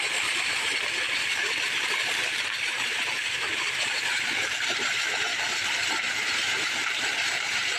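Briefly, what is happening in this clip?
Heavy stream of pumped water gushing from a pipe outlet and splashing onto wet ground, a loud, steady rush.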